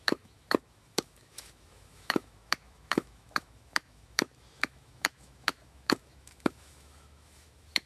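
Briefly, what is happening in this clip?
Small hatchet chopping into a hand-held stick resting on a wooden chopping block, roughing out one side of a wooden wedge.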